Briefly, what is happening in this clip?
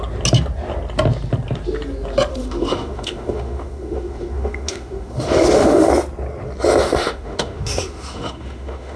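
A person eating ramen noodles.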